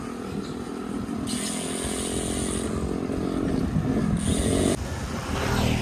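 A motorcycle engine running close by, its buzzing note getting louder to a peak about four to five seconds in, over wind buffeting on a moving bicycle-mounted microphone.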